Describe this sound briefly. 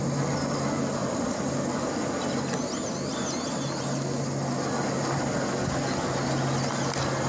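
Outdoor ambience: a steady high-pitched insect drone over a low steady hum.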